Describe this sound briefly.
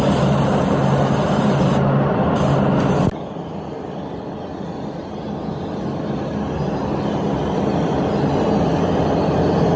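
Steady drone of air-blowing machinery with a low hum while a gravity-feed spray gun sprays grey paint onto a car door.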